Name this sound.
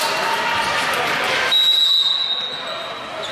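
whistle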